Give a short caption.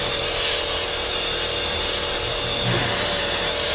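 Gas welding torch flame hissing steadily while it welds up a leaking hole around the gear-shift shaft in a motorcycle engine side cover.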